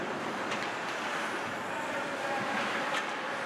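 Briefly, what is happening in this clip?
Ice hockey game noise in a rink: a steady hiss of skates and crowd, with a few sharp clacks of stick and puck.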